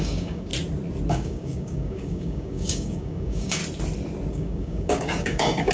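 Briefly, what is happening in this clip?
Hands working washi tape and scissors on a plastic-covered diamond painting canvas.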